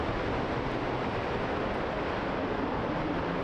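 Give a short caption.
Twin turbofan engines of a Blue Angels F/A-18 Hornet running at takeoff power, a loud, steady jet noise that carries on as the jet leaves.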